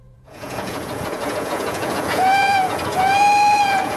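Small narrow-gauge steam locomotive running along the track with a steady rushing, then sounding its steam whistle twice over it in the second half: a short blast, then a longer one.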